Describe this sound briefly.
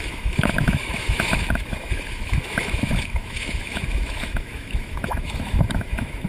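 Shallow sea water sloshing and lapping at the microphone held at the surface, with irregular short splashes and knocks.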